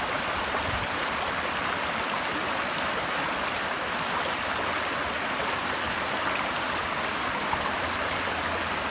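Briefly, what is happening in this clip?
Shallow rocky brook babbling steadily over stones, a continuous rush of water.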